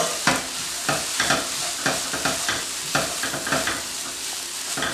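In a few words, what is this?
stirring food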